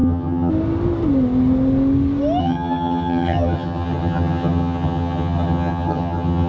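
Nissan R35 GT-R's twin-turbo V6 accelerating hard, heard from inside the cabin. Its note climbs, drops with an upshift about a second in, climbs again, then falls away as the throttle lifts about three and a half seconds in, leaving low engine and road rumble.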